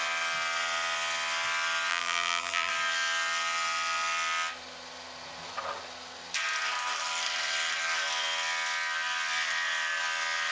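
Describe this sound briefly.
Jointer (buzz planer) running with a steady, loud whine as the ash oar blank is planed across its cutterhead.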